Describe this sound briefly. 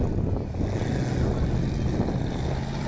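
Monster truck engine running with a low, steady drone as the truck comes down a sand mound and drives past.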